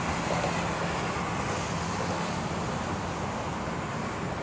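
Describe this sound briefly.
Steady highway traffic noise: cars and trucks passing on a multi-lane roadway, a continuous rushing hum with no single vehicle standing out.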